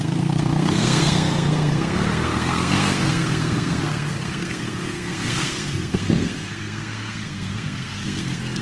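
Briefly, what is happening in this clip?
Small ATV engine being ridden, revving up and easing off over and over.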